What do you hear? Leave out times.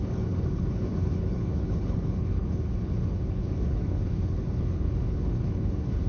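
Rolls-Royce BR715 turbofan of a Boeing 717 heard from inside the cabin right beside the engine: a steady, loud drone with a whine.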